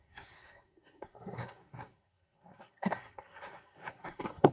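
A rock crushing and grinding flower pieces against a piece of bark: irregular crunching and scraping with short knocks, and one sharp, loud knock near the end.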